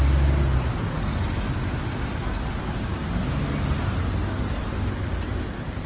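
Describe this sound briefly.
Road traffic noise.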